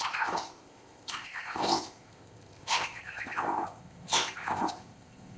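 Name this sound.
dog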